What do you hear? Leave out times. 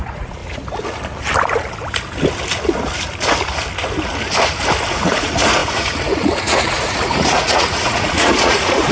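Water splashing in a shallow pond as people wade and slam bamboo polo fish traps down into it.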